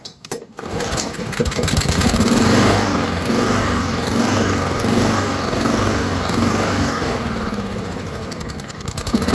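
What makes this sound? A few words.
lawnmower engine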